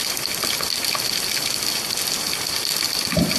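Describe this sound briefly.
Underwater ambience heard through a camera in its housing: a steady, dense crackle of tiny clicks.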